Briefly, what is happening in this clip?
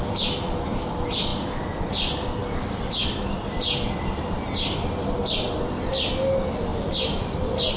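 A bird chirping.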